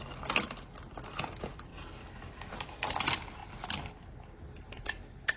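Pens and crafting tools clicking and clattering against each other as they are picked through in a desk holder and a pen-style craft knife is taken out, with a louder clatter about two and a half seconds in.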